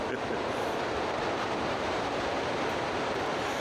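Distant surf breaking along an open ocean beach: a steady, even rushing wash.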